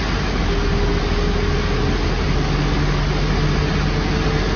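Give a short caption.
Drivetrain of a Scania K230UB bus, its 9.3-litre Scania DC09 engine and ZF Ecomat IV 6HP504C automatic gearbox, heard through an open floor hatch.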